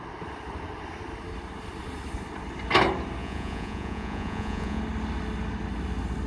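Caterpillar hydraulic excavator's diesel engine running steadily as it swings and digs into soil, with a single sharp metal clank about three seconds in. The engine note rises a little from around four seconds as the bucket digs.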